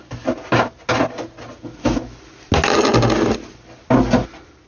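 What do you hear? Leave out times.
Irregular knocks, rustles and clicks of a clear plastic siphon hose and a plastic gas can being handled while a gasoline siphon is being started.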